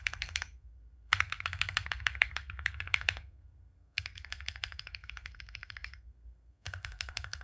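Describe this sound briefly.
Fast typing on a Meletrix Zoom75 mechanical keyboard fitted with stock KTT Waverider switches.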